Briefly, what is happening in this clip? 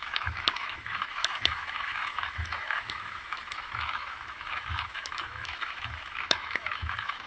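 Rain pattering steadily.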